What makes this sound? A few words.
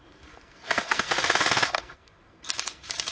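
airsoft gun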